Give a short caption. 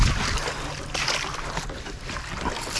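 Water splashing and dripping with scattered knocks and rattles of a landing net and gear on a plastic kayak as a netted striped bass is lifted from the water and laid on the deck. A low rumble of wind on the microphone runs under it.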